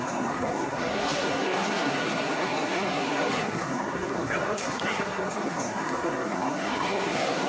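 Busy street ambience of people talking, with an Alstom Citadis light rail tram rolling slowly toward the listener on its tracks. A voice stands out briefly near the end.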